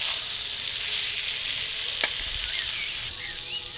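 Spiced potatoes sizzling in oil in a metal kadai as they are stirred with a metal spatula, with one sharp metallic click about two seconds in. The sizzle eases slightly near the end as the potatoes are lifted out of the pan.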